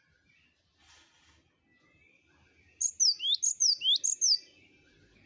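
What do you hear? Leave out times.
Cinereous tit (gelatik batu) singing its repeated two-part whistled phrase: a burst of four high notes.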